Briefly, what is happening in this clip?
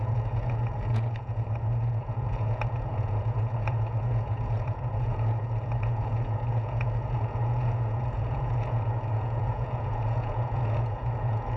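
Steady low rumble of a bicycle rolling along a paved path, wind and tyre vibration picked up by a GoPro Hero 4 mounted on the handlebars, with scattered small clicks and rattles.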